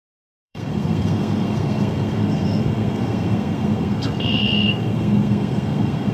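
About a second of silence, then outdoor woodland ambience: a steady background hiss with a bird calling briefly twice near the middle.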